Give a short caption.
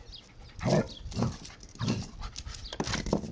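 A dog panting while it paws and nudges a rock on concrete.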